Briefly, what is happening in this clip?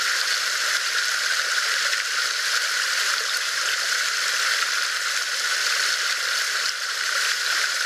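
Water trickling steadily down a rock ledge close by, a constant even splashing with no breaks.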